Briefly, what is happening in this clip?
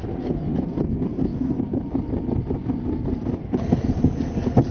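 Alpine slide sled running down its trough, a steady low rumble with small knocks from the ride.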